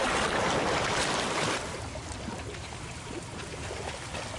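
Pool water splashing heavily as two swimmers thrash and grapple, dying down after about two seconds to quieter water sounds.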